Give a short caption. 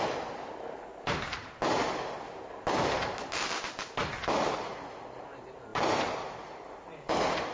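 Legend 'Screw Face' 25-shot consumer firework cake firing shot after shot.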